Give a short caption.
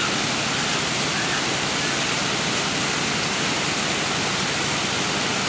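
Heavy rain pouring onto a corrugated metal roof and the wet ground, a dense steady hiss.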